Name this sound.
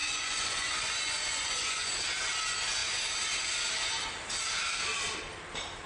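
scraping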